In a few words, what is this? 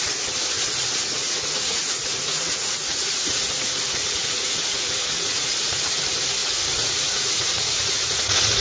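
frying food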